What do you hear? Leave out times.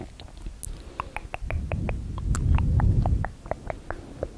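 Mouth sounds right at the microphone.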